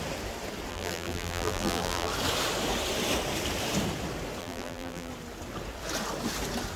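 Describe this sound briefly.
Sea waves washing against rocks and a concrete jetty, swelling and easing, with wind buffeting the microphone.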